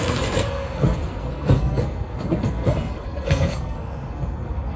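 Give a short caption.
South Western Railway Class 444 electric multiple unit moving slowly over pointwork.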